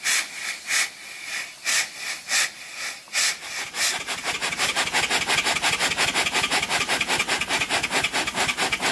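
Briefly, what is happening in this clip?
Ward three-cylinder radial triple-expansion marine steam engine starting on steam: a steady steam hiss.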